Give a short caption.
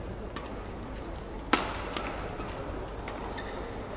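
Badminton rackets striking the shuttlecock in a doubles rally.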